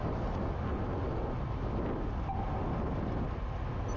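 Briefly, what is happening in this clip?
Steady city road traffic and wind rushing over the microphone, heard from a moving bicycle.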